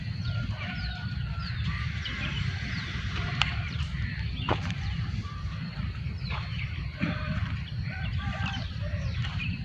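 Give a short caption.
Many birds chirping and calling, overlapping short calls throughout, faint, over a low steady rumble.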